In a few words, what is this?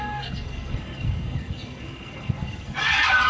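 chicken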